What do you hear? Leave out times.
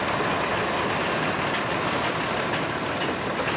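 Vintage farm tractors running at low speed as they drive past in a line, a steady mix of engine noise.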